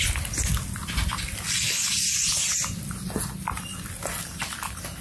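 English bulldog puppy eating wet raw mush from a stainless steel bowl: chewing and lapping, with scattered small clicks of teeth and muzzle against the metal bowl.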